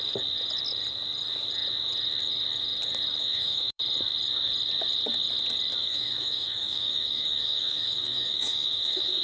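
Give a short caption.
Night insects, likely crickets, trilling in a steady high-pitched chorus, broken by many brief moments where the sound cuts out completely.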